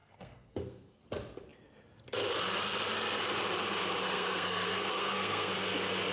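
A personal bullet-style blender. First come a couple of sharp knocks as the cup is set onto the motor base. About two seconds in, the motor starts abruptly and runs steadily at full speed for about four seconds, chopping peanuts and banana in Guinness punch. It cuts off at the end.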